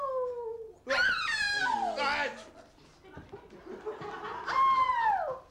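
A performer's voice crying out in long wordless wails that fall in pitch: one loud, high wail about a second in, and another near the end.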